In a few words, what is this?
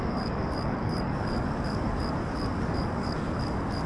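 cricket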